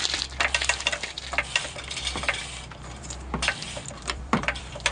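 Floor jack being pumped to raise the rear of a Jeep Grand Cherokee: a run of irregular sharp clicks and ticks, a few each second, from the jack and its handle.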